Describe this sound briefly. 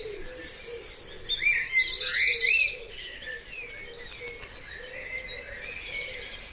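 Background nature ambience of birds chirping, with repeated rapid high trills over a steady background hum.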